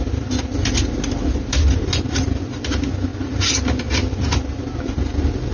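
Plastic retaining clips of an HP Pavilion 15-cd059sa laptop's bottom case clicking as a thin knife pries the case apart. There are a few sharp clicks, the loudest just after one and a half seconds in, over a steady low background hum.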